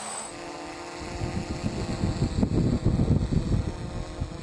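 DJI F450 quadcopter's brushless motors and propellers humming steadily close overhead, with a heavy, uneven low rumble of rotor wash buffeting the microphone from about a second in until near the end.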